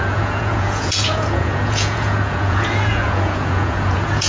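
Metal spoon clinking against a bowl a few times while eating, over a steady low hum. A faint, short, high rising-and-falling call comes about three seconds in.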